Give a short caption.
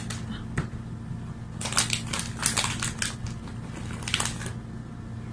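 Cat crunching and chewing a dry Sheba cat treat.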